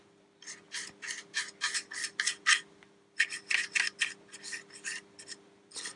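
A paintbrush scrubbing weathering wash into the gussets of a model hopper wagon: faint, quick rubbing strokes, about three a second, with a short pause about halfway.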